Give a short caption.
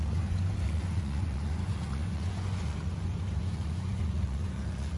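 A large passenger tour boat motoring past close by: a steady low engine drone over a hiss of water and wind.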